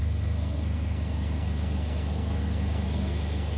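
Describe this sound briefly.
The 4.3-litre engine of a 1986 Maserati 4x4 concept car idling steadily with its hood open, a constant low drone.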